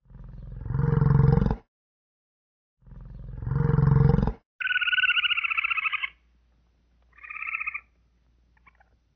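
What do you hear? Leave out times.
Animal calls in three runs.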